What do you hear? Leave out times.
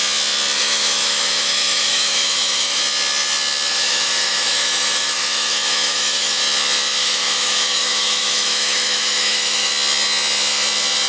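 CONTEC Verticalis wall planer milling the surface off a wall: a steady power-tool run of motor and belt-drive whine with a harsh high grinding hiss.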